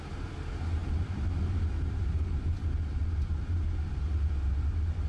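Road and tyre noise inside the cabin of a moving Jaguar I-PACE electric car: a steady low rumble that grows a little louder about one and a half seconds in.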